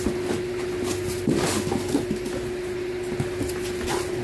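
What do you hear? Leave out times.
Cardboard box flaps and plastic-wrapped fan parts being handled: soft rustling with scattered sharp knocks and clicks.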